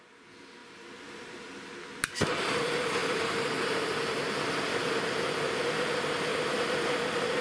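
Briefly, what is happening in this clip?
Bernzomatic TS8000 trigger-start propane torch burning with a steady hiss and hum.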